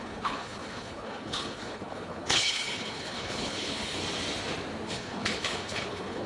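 Air rifle shots in an indoor range: scattered sharp cracks. The loudest comes about two seconds in and rings on briefly. A steady background hiss runs under them.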